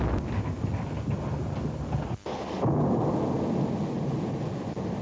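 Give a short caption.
Shells exploding.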